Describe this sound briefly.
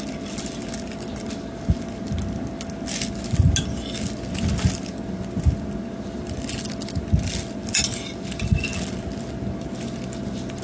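A metal spoon clinking and tapping against a ceramic bowl of broth as eggs are set into it, with a few soft low thuds.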